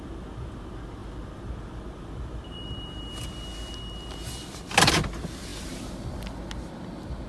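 Inside a car stopped in a LaserWash M5 touchless car wash bay: a low, steady rumble, a thin steady beep lasting about two seconds near the middle, then one loud, brief burst of noise about four and a half seconds in that dies away quickly.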